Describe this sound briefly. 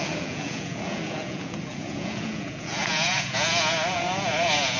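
Motocross dirt bike engines running over a steady drone.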